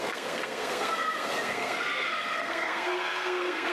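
Spectators cheering and shouting at a swimming race in an indoor pool, with sustained shouts over a steady noise of splashing swimmers.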